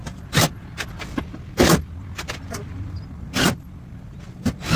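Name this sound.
sheet metal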